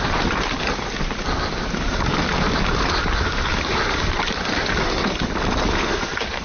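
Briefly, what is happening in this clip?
Mountain bike riding down a slippery, muddy trail: a steady rough noise of tyres, chain and frame rattle, with many small knocks as it goes over the ground.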